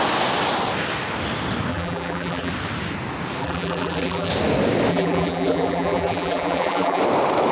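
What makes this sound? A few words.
surf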